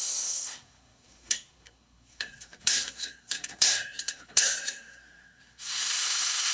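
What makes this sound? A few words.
drill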